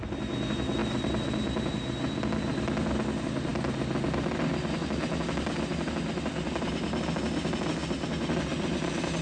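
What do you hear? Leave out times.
Semi truck's diesel engine at full power dragging a weight-transfer pulling sled.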